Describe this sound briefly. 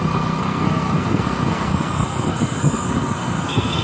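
Motorcycle running steadily along a road, engine hum mixed with wind and traffic noise.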